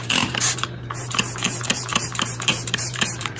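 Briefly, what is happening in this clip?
Trigger spray bottle of Folex carpet spot remover being pumped onto carpet stains.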